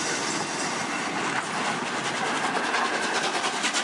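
Steam locomotive (LNER Peppercorn A1 Pacific 60163 Tornado) moving slowly past at close range, with a steady loud hiss of steam. A quick rhythmic clicking, about five beats a second, grows stronger from about one and a half seconds in.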